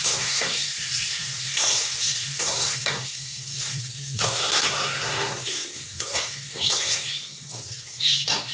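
Long metal spatula stirring and scraping rice and soya chunks around a kadai in irregular strokes over a gas flame, with the oil sizzling underneath: the rice is being fried in the oil before water is added.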